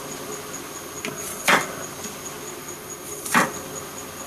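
Two short, sharp clicks about two seconds apart, from a plastic screen-protector film being handled and lined up against a Thermomix touchscreen, with a fainter tick before the first; otherwise near silence.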